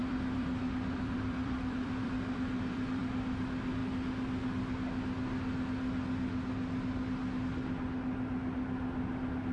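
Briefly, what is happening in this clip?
Double-drum asphalt roller's diesel engine running steadily at close range, a loud unbroken drone with a strong steady hum.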